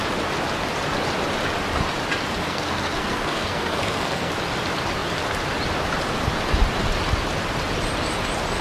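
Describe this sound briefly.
Steady rain falling, an even hiss of many drops on surfaces.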